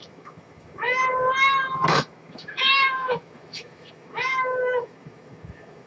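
An adult cat meows three times, each call under a second long, about a second apart. A single sharp click falls just after the first meow and is the loudest sound.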